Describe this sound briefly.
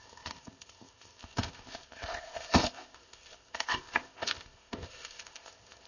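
Blue slime packed with small white foam beads, squeezed and kneaded by hand: an irregular run of crunchy clicks and crackles.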